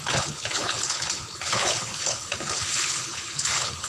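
Wooden spatula stirring crab pieces through thick chili sauce in a sizzling wok, with irregular scrapes and knocks against the pan.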